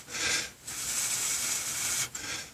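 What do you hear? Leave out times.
A person blowing in long, faint breaths, one after another with short pauses, into a smouldering cotton fabric tinder bundle to feed air to the ember and make it grow.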